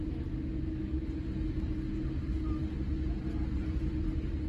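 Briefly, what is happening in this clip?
Steady, even rumble of a Boeing 787-8 Dreamliner's engines and airflow heard inside the passenger cabin, with a steady low hum over it.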